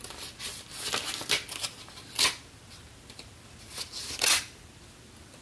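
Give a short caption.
A paper mailer envelope rustling as it is handled and cut open with scissors: scattered crisp snips and clicks of the blades.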